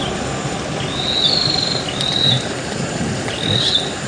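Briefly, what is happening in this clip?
A bird calling over and over.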